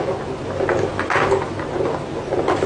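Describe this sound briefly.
Plastic balls clicking and rattling in the tracks of a three-tier plastic ball-track cat toy as a kitten bats at them: about five short, sharp clicks at irregular intervals.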